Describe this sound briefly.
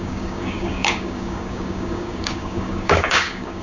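A few sharp plastic clicks and taps from the highlighter and Bic ink pen being pushed back together.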